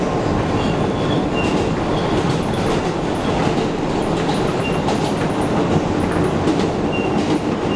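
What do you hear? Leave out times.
NYC subway train running at speed through a tunnel, heard from inside the front car. A steady rumble of steel wheels on the rails is broken by scattered clicks as the wheels pass over rail joints.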